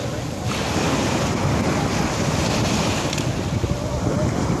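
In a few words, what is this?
waves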